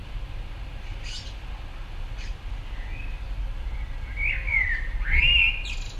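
Male common blackbird singing: two short high notes, then about two-thirds of the way through a loud fluty warbled phrase that ends in higher twittering.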